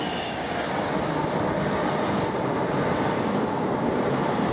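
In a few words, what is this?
freight train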